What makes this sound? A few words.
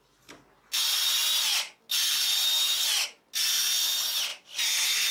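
cordless drill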